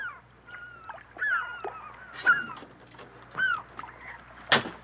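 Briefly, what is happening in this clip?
A flock of birds calling over and over in short falling and rising cries, as harbour ambience.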